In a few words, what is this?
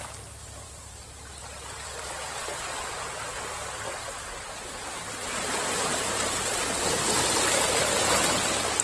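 ocean surf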